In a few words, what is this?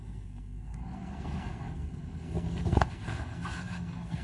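SUV engine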